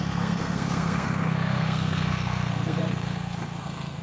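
A motor vehicle passing by on the road, growing louder to a peak in the middle and then fading away.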